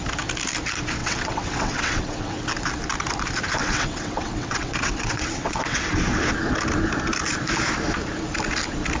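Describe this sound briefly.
Scissors cutting along a crease in a sheet of printer paper: a faint, continuous run of small snips and crisp paper crunching.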